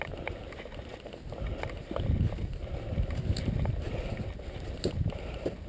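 Mountain bike rolling over a rough dirt trail: an uneven low rumble of the tyres and wind on the camera's microphone, with occasional sharp knocks as the bike rattles over bumps.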